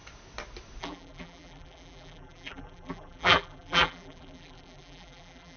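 Plastic parts of an opened computer mouse being handled: a few light clicks, then two loud sharp clicks about half a second apart a little past the middle.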